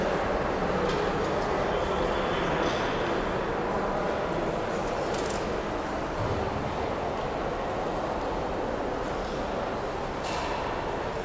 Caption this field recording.
the announcements in the great hall of Gare du Nord are difcult to understand because of the heavy echoing space. (Sony PCM D50, DPA4060)